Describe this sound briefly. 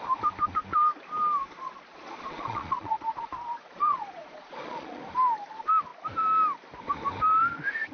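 A person whistling a tune of short and gliding notes. Running creek water and low thumps sound underneath.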